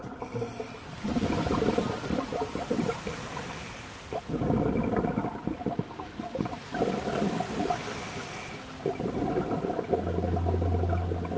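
Scuba breathing heard underwater: a diver's regulator exhausting exhaled air as bursts of gurgling bubbles every two to three seconds, with quieter gaps between breaths. A low steady hum comes in near the end.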